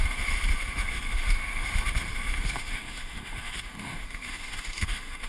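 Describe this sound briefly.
Mountain bike descending a dirt and rock singletrack: wind buffeting the microphone over the steady rumble of knobby tyres on the trail, with the bike rattling and knocking over bumps.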